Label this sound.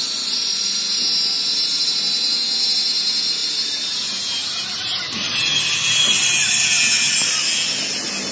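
power tool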